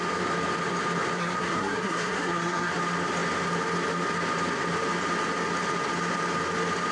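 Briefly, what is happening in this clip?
Metal lathe running steadily with a steady high whine, its spindle turning the workpiece while a knurling tool is worked against it.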